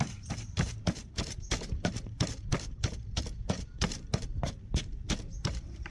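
Wooden pestle pounding long beans and chillies in a mortar: steady thuds about three a second that stop about five and a half seconds in.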